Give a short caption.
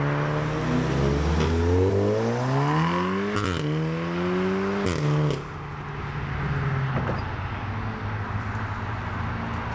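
Turbocharged four-cylinder hot hatchbacks accelerating hard one after another: a Volkswagen Golf 7 R's exhaust rising in pitch through several quick upshifts, with sharp cracks at the shifts.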